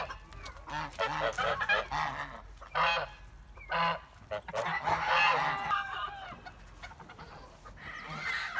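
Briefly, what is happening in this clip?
A group of white domestic geese honking, with many short calls coming one after another.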